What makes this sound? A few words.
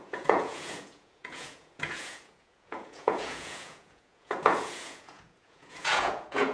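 sweeping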